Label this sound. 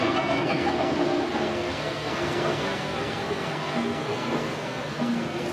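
steam whistle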